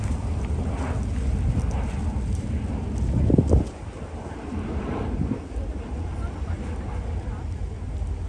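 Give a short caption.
Wind buffeting the microphone.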